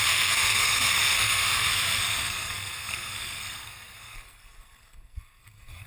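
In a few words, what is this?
wind noise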